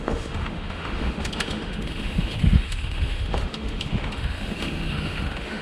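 Mountain bike rolling down a rough trail: a steady rumble from the tyres, with scattered clicks and rattles from the bike and one louder thump about two and a half seconds in.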